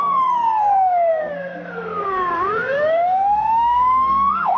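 Fire engine siren wailing: one slow fall and rise in pitch, then two quick dips near the end.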